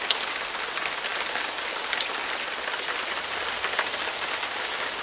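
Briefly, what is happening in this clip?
Young Living Rainstone ultrasonic diffuser running.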